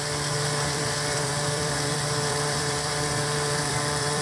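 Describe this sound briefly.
A steady mechanical hum with a high whine over it, like a small electric motor running, unchanged throughout.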